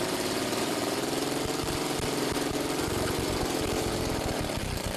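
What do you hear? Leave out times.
Homemade gasoline engine built from a car compressor running steadily, its pitch wavering.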